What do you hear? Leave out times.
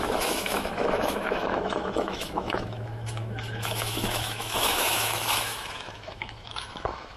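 Dirwin Pioneer 26x4 fat-tire e-bike being ridden over sticks, roots and leaf litter: tyres rolling and crunching through the leaves.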